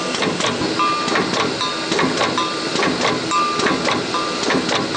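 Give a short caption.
Automated oil filter production machinery.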